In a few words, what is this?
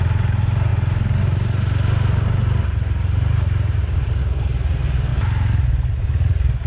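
motorcycle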